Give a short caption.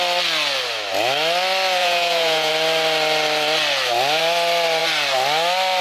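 Two-stroke chainsaw driving a mini power-gouge disc attachment, cutting a groove along a log.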